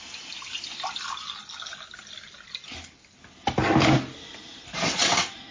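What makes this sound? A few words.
pouring water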